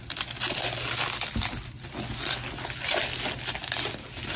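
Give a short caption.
Plastic album wrapping crinkling and tearing as it is handled and pulled open, in an irregular run of crackles.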